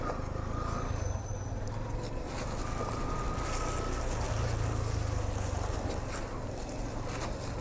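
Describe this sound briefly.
Motorcycle engine running steadily as the bike is ridden at low speed, heard from the rider's position, with a few short knocks along the way.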